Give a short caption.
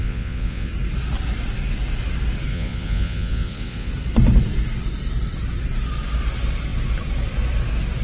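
Hand-pump pressure sprayer misting diluted coil cleaner onto an evaporator coil: a steady spray hiss, broken by a couple of brief knocks.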